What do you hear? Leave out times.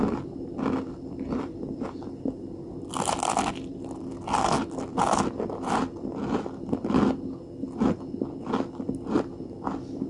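Bites into crusty toasted bread and chewing, with a run of small crackling clicks between a few louder crunches.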